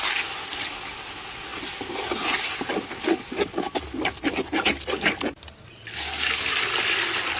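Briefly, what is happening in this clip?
Light handling noise with scattered soft clicks.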